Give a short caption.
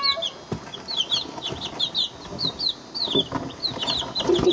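A brood of week-old chicks (barred rocks, silver laced wyandottes, blue copper marans and ISA reds) peeping steadily.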